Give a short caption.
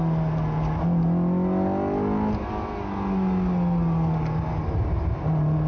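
Sports car engine launching hard, its revs climbing steeply.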